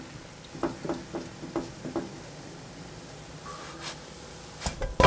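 A wooden spatula tapping a few times against a nonstick frying pan of mashed potato, over a faint steady sizzle of frying in butter. Near the end come several loud knocks as the pan is handled on the gas stove's grate.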